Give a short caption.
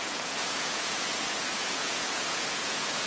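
Small cascades of a gorge stream pouring over rock ledges into a pool: a loud, steady rush of falling water, even throughout.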